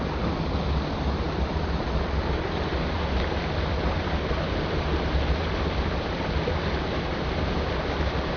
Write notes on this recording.
Stream sound, House in the mountains, Sonu PCM D100 XY